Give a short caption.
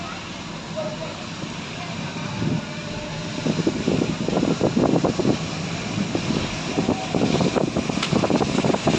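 Steady road and engine noise of a moving car heard from inside the cabin, with people's voices talking indistinctly over it through much of the stretch.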